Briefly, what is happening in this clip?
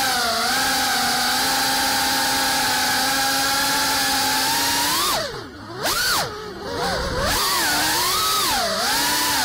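GEPRC FPV quadcopter's brushless motors and propellers whining, heard close through the onboard camera's microphone. The pitch rises and falls with throttle.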